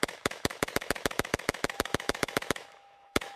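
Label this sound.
pistol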